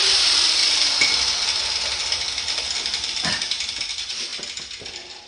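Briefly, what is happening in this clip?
Angle grinder with an abrasive cut-off wheel cutting through a steel S10 truck frame rail: a loud grinding hiss over the motor's whine, which wavers as the wheel bites.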